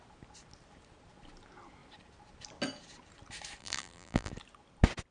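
Handling noise as the camera is picked up: a scatter of clicks and rustles, then two sharp knocks near the end, the second the loudest.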